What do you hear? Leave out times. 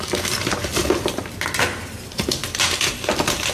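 Blocks of Z Athletic magnesium carbonate gym chalk crushed by hand: an irregular run of dry crunches and crumbling, with a few sharp, loud snaps as chunks break.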